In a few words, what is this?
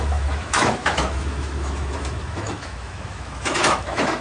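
boat hulls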